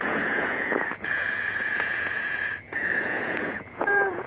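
A man breathing hard and laboured inside a protective suit while a constricting anaconda pins him down. The breaths are long airy hisses with short pauses between them, and a short high-pitched cry comes about four seconds in.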